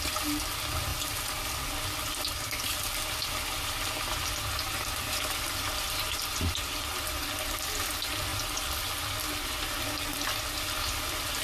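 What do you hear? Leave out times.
Mutton keema koftas deep-frying in hot oil in an aluminium kadhai: a steady sizzle with scattered small crackles and pops.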